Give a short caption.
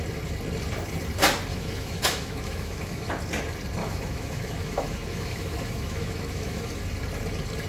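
Steady running-water sound of an aquarium's water circulating, unchanging throughout.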